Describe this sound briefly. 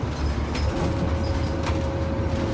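Scania K94UB bus under way, heard from on board: its 9-litre Scania DC9 six-cylinder diesel and ZF five-speed automatic running, with the engine note shifting in pitch.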